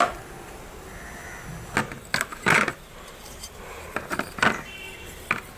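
Broken clay roof-tile pieces clinking and knocking against each other and the pot as they are laid by hand in its bottom for drainage. About seven short, sharp clinks come at uneven intervals, the loudest about two and a half seconds in.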